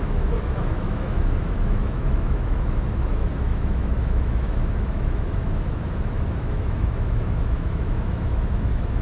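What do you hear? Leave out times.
Steady low rumble of outdoor city ambience on foot, with no distinct events standing out.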